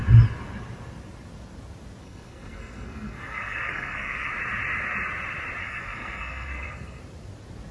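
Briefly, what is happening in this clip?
A person's slow breathing in a yoga pose.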